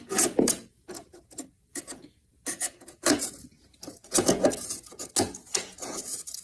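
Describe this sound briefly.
Screwdriver prying between a thin aluminum drip-edge strip and a wooden speaker baffle to back out small finish nails. After a quiet start come irregular scrapes and sharp metal clicks.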